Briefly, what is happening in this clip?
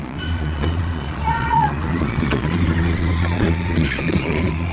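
Electric RC short-course truck (SC10 4x4 with a Castle 3800kV brushless motor and Mamba Max Pro controller) approaching as it tows a loaded plastic wagon.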